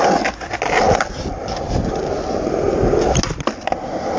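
Skateboard wheels rolling, with a loud knock about a second in and two sharp clicks a little past three seconds.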